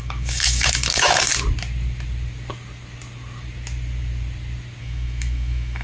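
Foil trading-card pack wrapper being torn open along its seam and crinkled, a short burst of tearing and crinkling about a second in, then faint rustles.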